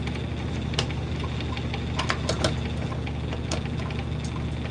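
Screwdriver tightening the green ground screw on a light switch: scattered small sharp ticks and clicks of metal, a quick cluster of them about two seconds in, over a faint steady low hum.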